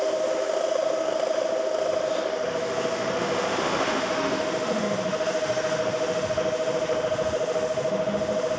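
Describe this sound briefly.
Air compressor running steadily: a pitched mechanical hum with a fast, even pulse over a light hiss.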